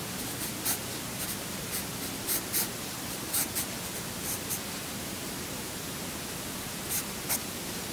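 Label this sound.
pencil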